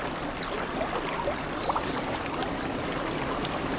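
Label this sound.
stream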